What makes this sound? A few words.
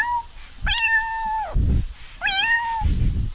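cat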